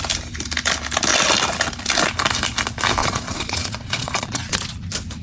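A foil trading-card pack being torn open and crinkled by hand, with the cards handled as they come out. It is busiest about a second in and thins out near the end.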